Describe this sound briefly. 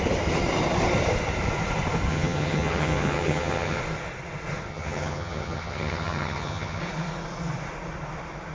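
Passenger coaches of the Argo Wilis express train rolling past close by at speed, their steel wheels clattering over the rails.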